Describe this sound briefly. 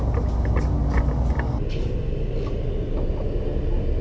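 Scattered light clicks and knocks of footsteps and objects being handled.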